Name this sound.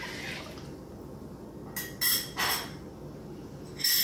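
stirring utensil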